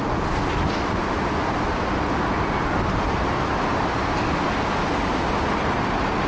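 A long rake of open box freight wagons rolling past close by: a steady rumble and hiss of wheels on the rails, with a couple of faint clicks about a second in.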